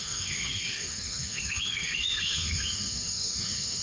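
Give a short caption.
Forest ambience: a steady high insect drone under birds calling.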